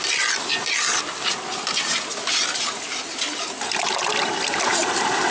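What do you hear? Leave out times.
A metal slotted ladle stirring and scraping in a metal pot of simmering curry, in repeated strokes.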